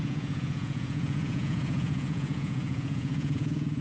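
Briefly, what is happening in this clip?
Engines of slow-moving street traffic, motorcycles and a large tour bus, running together as a steady, loud low hum with a fast even throb.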